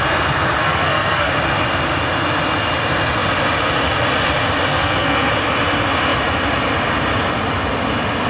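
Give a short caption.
Boeing 737-800's CFM56-7B jet engines.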